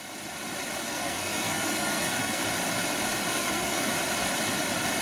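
A small mountain stream rushing and splashing over rocks: a steady noise that swells up over the first second or so and then holds level.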